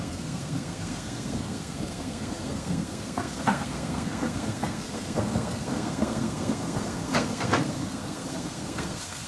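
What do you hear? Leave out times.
Thunderstorm: steady rain hiss.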